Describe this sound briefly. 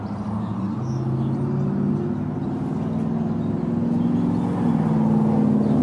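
Vehicle noise.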